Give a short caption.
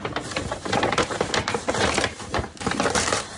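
A bag rustling and crackling as a hoodie order is packed into it.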